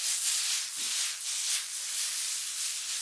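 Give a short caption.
Vegetable hash sizzling and hissing hard in a hot skillet after a splash of stock.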